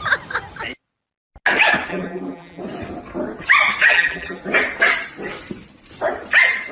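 A dog barking in a string of short, sharp barks, about six of them, starting about one and a half seconds in.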